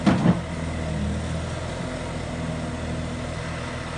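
Bobcat compact track loader's diesel engine running steadily at low throttle, with a short louder noise about a third of a second in.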